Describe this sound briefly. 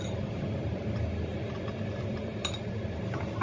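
A few light clinks of a glass bowl and plate over a steady low hum.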